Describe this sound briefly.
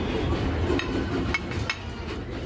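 Busy buffet dining-room din: a steady low rumble of room noise with a few sharp clinks of dishes and utensils.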